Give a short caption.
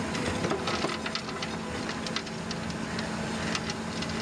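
Komatsu PC210 excavator's diesel engine running steadily under load while its hydraulic Star Screener bucket turns and screens soil.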